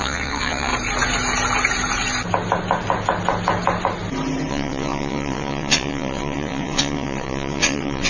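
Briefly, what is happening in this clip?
Kitchen knife tapping a plastic cutting board while scoring fish.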